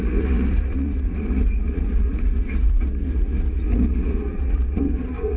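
Farm machinery running in the field: a steady engine drone over a heavy low rumble, heard from a tractor-drawn grain cart with a combine close by.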